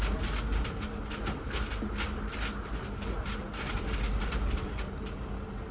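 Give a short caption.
City bus heard from inside the cabin while moving: a steady low engine and road rumble with frequent rattles and clicks from the body.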